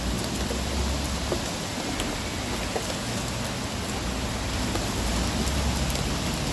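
Steady rain falling, with scattered drops ticking sharply close by and low gusts of wind rumbling on the microphone now and then.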